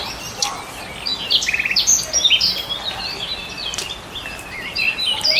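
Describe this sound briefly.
Small birds chirping and trilling on and off over faint outdoor background noise, with a few sharp clicks.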